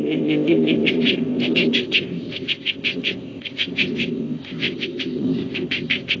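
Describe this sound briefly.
Birds calling.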